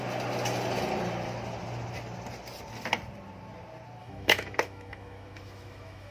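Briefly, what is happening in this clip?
Small sharp metallic clicks of spinning-reel parts being handled and fitted by hand.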